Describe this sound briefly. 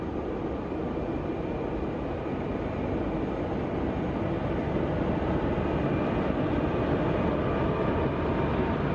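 Passenger train hauled by an electric locomotive running past on the line, its coaches rolling by with a steady rumble and rattle of wheels on rail.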